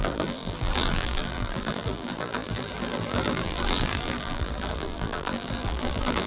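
HO slot car running laps on a plastic slot car track, its small electric motor whirring steadily and swelling louder a few times as it comes past.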